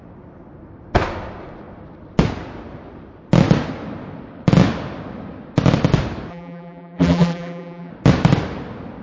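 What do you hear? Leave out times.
Aerial firework shells bursting.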